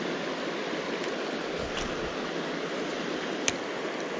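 Shallow creek water running over rocks: a steady rushing hiss, with a few small clicks, the sharpest about three and a half seconds in.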